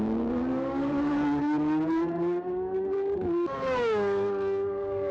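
Loud racing motorcycle engine at full throttle, its note climbing steadily for about three seconds. There is a short break, then the pitch drops as the bike passes and settles.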